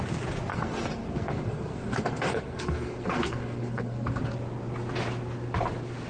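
Footsteps and small knocks along an airliner cabin aisle, a few irregular thuds over about seven seconds, over a steady low hum.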